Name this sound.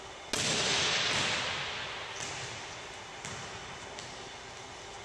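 volleyball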